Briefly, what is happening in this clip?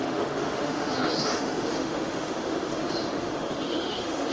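Small wild birds calling in short high chirps many times over a steady background rush.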